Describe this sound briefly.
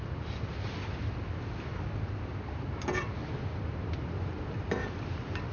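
Pot of hot pot broth simmering on a burner, a steady low rumble.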